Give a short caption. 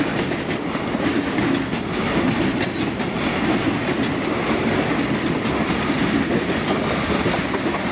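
Freight train cars rolling past at speed: a steady rumble of steel wheels on rail, broken by frequent irregular clicks and clacks.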